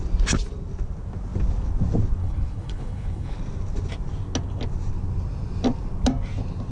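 Scattered sharp metal clicks and clinks from a hand socket ratchet and extension being handled and fitted onto an EGR valve bolt, with a quick run of clicks near the end. A steady low rumble runs underneath.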